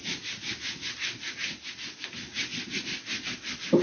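A board being erased, the eraser rubbed quickly back and forth in an even swishing rhythm of about five strokes a second.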